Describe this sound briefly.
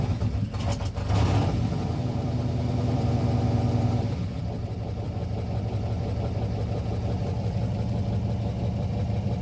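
1959 Ford F600 truck engine running cold, heard from inside the cab.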